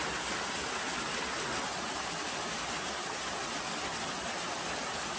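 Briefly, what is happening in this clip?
Mountain stream water rushing and splashing over boulders in small cascades: a steady, even rush of running water.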